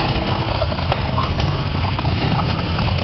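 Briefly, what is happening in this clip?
Several demolition derby cars' engines running together in a steady low drone, mixed with crowd voices.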